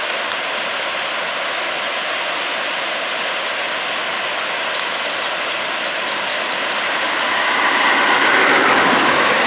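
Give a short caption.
Steady rushing outdoor background noise with no clear tone.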